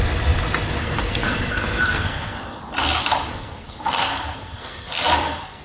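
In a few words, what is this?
ratchet wrench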